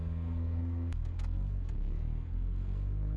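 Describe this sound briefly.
Turbocharged Mazda Miata four-cylinder engine heard from inside the cabin under acceleration.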